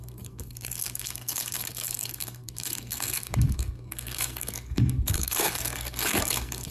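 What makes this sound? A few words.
card wrapper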